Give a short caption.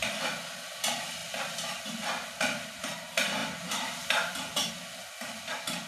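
Metal spoon stirring and scraping a tomato sauce in a metal pot.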